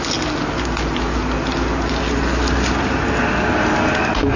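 Lipsticks and slime being handled in a glass dish: a few small plastic clicks in the first second as a lipstick is scraped with a small tool, then one dull thump near the end.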